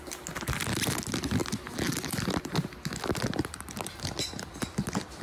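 Plastic instant-noodle packet crinkling and rustling right against the microphone in irregular crackles, loudest about a second in.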